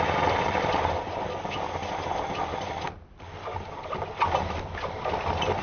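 Cordless DeWalt drill spinning a carbide hole saw into a vinyl porch ceiling. It stops briefly a little past two and a half seconds in, then starts cutting again. The vinyl bounces because the small pilot hole doesn't hold the mandrel bit tight, which risks a sloppy cut.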